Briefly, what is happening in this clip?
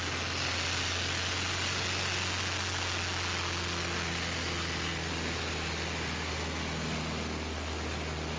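Single-engine light aircraft's piston engine and propeller running steadily in flight, a loud low drone heard from inside the cockpit with rushing airflow over it.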